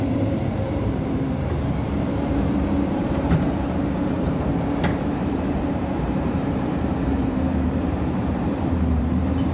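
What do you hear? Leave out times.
Caterpillar 320DL tracked excavator's six-cylinder Cat C6.4 diesel engine idling steadily, a constant engine hum with a low rumble beneath it.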